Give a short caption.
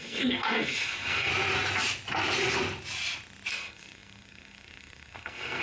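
Wooden pieces handled on a table-saw top.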